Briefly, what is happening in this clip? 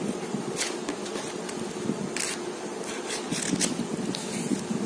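Plastic wrapping on a book being slit with a utility knife and handled: scattered crackles and scrapes.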